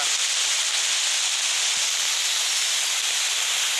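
Muddy floodwater rushing in a fast torrent across a road: a steady, even rush of water.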